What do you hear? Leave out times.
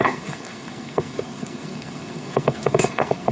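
Small metal bell toy jingling and clinking against the cage as a parrot holds and drags it in its beak.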